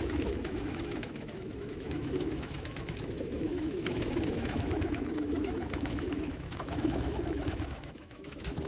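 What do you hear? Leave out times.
A flock of domestic pigeons cooing continuously, close up.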